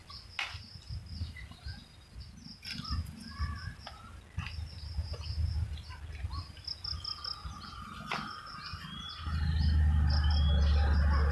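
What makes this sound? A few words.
digging tool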